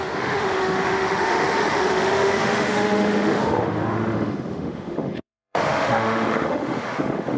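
Scania V8 diesel truck engine running, with road noise. The sound cuts out for a moment about five and a half seconds in, then the engine is heard again.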